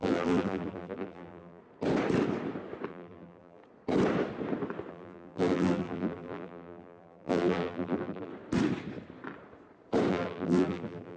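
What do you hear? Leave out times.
Argento 'Valentin' 25-shot, 30 mm firework battery firing.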